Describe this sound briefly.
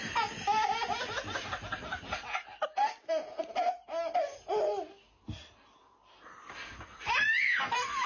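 Toddler laughing hard in long, loud bouts of belly laughter.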